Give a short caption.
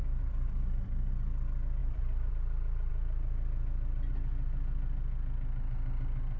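McCormick C100 Max tractor's diesel engine idling steadily, heard from inside the cab.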